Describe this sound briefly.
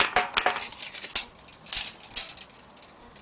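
An antique Edison phonograph horn of thin sheet metal being handled: irregular knocks, clinks and scraping rubs.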